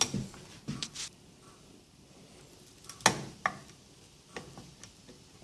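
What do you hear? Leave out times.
Light, scattered clicks and ticks of a small tool prying at the metal bezel of an old Starrett dial indicator held in a vise. A few clicks are sharper than the rest.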